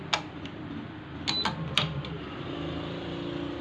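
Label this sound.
stringing machine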